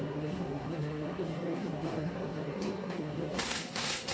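Steady low hum of refrigeration plant machinery running. About three and a half seconds in, a quick run of loud, noisy bursts comes in over it.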